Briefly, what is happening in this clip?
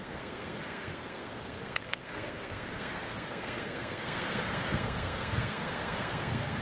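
Heavy ocean surf breaking on a sandy beach, a continuous wash of noise, with wind buffeting the microphone in low gusts now and then.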